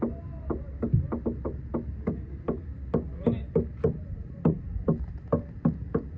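A rapid, fairly even series of sharp knocks, about three a second.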